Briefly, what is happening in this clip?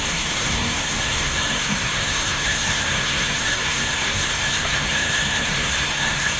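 Oil extractor pump running steadily with a constant hiss and a faint steady whine, its hose in the engine sump drawing out the last of the oil.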